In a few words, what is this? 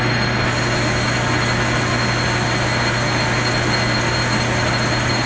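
lathe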